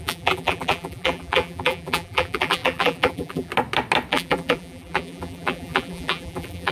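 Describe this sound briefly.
Two kitchen knives chopping raw tuna meat finely on plastic cutting boards.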